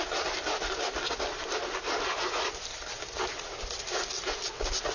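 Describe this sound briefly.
Hands sprinkling a dry spice rub onto a raw steak and rubbing it into the meat, close up.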